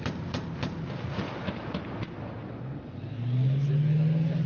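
Bradley fighting vehicle's 25 mm autocannon firing a steady string of rounds, about three a second, stopping a little over half a second in. From about three seconds in, the vehicle's engine runs up loudly as it pulls out of its firing position.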